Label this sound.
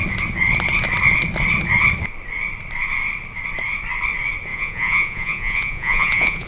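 frogs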